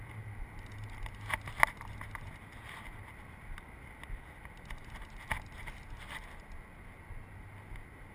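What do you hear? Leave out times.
A few sharp knocks from a fishing rod and reel being handled against a metal railing.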